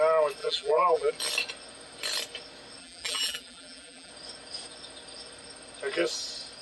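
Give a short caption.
Steel hand tools clinking against a brake drum puller as a wrench is fitted to and turned on its bolts.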